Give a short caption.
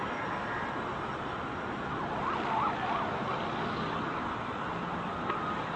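Emergency-vehicle sirens wailing over steady city traffic noise.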